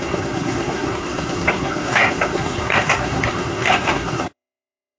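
Manual sondir (Dutch cone penetrometer) rig being hand-cranked: sharp metal clanks, three loud ones between about two and four seconds in, over a steady low hum. The sound cuts off suddenly about four and a half seconds in.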